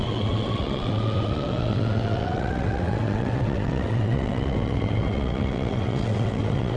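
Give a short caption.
JR West 285 series "Sunrise Express" sleeper electric train running through a station without stopping: a steady rumble of wheels on rail.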